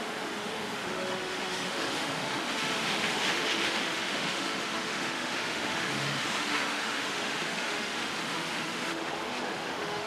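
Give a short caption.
Traffic on a rain-wet city street.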